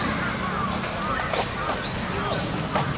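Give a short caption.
Birds calling.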